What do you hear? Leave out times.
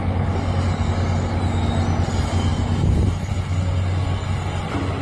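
Diesel engine of a Caterpillar E200B hydraulic excavator running steadily under load as it digs soil and swings buckets over a dump truck.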